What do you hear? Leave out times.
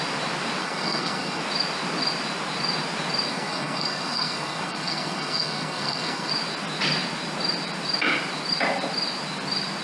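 A cricket chirping steadily in evenly spaced, high chirps. Over it come a handful of sharp metal clanks and knocks from tractor hitch parts being handled.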